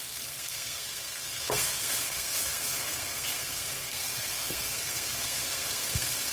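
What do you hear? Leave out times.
Chicken breast, onions and peppers sizzling in hot oil in a metal pot, with a wooden spoon stirring and knocking against the pot.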